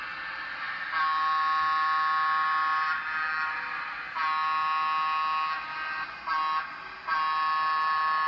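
Sound-equipped N scale model diesel locomotive sounding its multi-chime horn through its small onboard speaker: two long blasts, a short one, then a long one, the grade-crossing signal.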